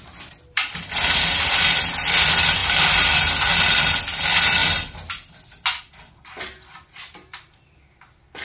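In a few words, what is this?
power tool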